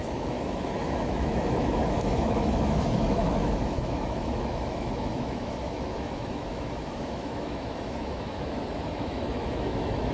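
Passenger train moving through a station: a steady rumble of coaches on the track, swelling a little about three seconds in and again near the end.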